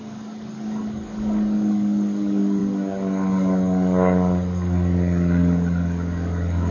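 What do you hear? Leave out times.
A small biplane's piston engine and propeller droning overhead.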